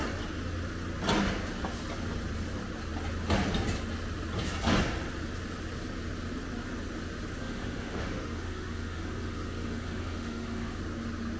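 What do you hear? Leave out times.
Diesel engine of a Hyundai crawler excavator running steadily.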